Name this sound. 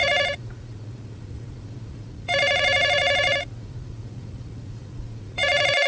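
telephone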